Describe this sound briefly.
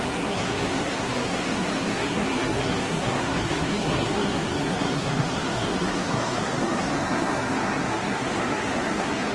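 Surf breaking and washing up a sandy beach.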